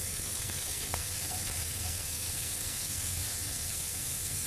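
Pork filet mignon medallions sizzling steadily in hot oil in a frying pan as they are turned over with metal tongs, one side already seared brown.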